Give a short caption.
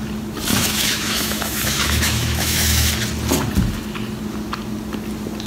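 A person chewing a mouthful of microwaved chicken burrito: soft wet mouth clicks.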